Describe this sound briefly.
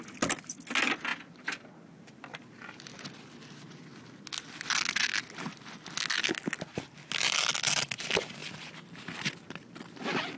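Handling noise of objects moved about in hands close to the microphone: irregular bursts of rustling and knocking, with a few sharp clicks.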